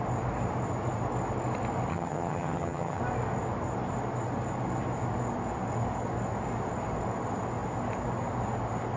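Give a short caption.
Crickets trilling: a steady, rapidly pulsing high note that never breaks, over a constant low hum and background rumble.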